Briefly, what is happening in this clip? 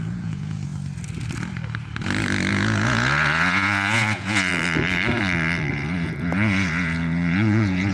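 Honda CRF150R dirt bike's four-stroke single-cylinder engine being ridden hard around a track: the pitch climbs and drops again and again as it revs through the gears and backs off, and it grows fainter at times as the bike moves away.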